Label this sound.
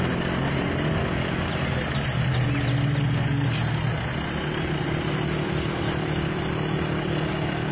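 vehicle engine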